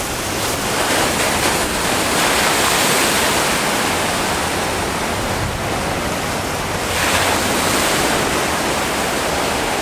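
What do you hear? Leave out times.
Ocean surf.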